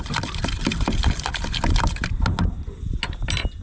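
A metal fork rapidly clicking and scraping against a plastic container while stirring soy sauce and wasabi together. The clicks thin out to a few separate taps near the end.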